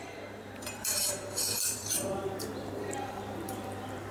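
Steel spoon scraping grated ginger out of a stainless steel bowl, with a few sharp metal clinks and scrapes in the first two seconds.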